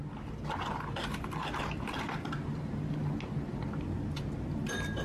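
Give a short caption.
Light crinkling and clicking from a cardboard box and foil stick pouches of red ginseng being handled on a hard table.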